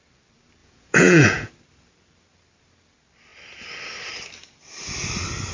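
A person clears their throat once, a short voiced sound falling in pitch, then breathes out noisily twice, the second breath louder.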